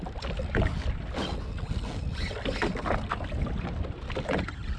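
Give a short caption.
Wind buffeting the microphone over a steady low rumble, with irregular slaps of choppy water against the jetski's hull.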